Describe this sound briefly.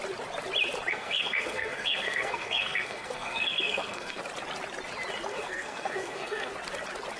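Background nature track: a steady rush of running water.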